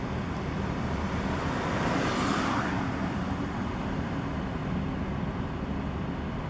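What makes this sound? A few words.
traffic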